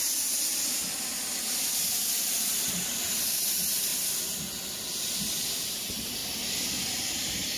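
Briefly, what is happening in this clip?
Steam locomotive letting off steam: a steady hiss.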